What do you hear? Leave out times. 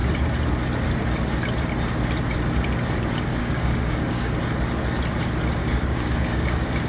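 Aquarium filter water trickling steadily, over a low steady hum.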